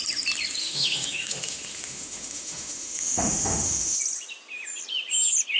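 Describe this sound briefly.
Outdoor birdsong, many short chirps, over a high steady insect drone that fades in and out.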